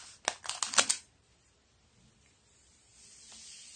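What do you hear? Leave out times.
Small powder packet from a Popin' Cookin' sushi kit torn open with a run of sharp crinkly rips.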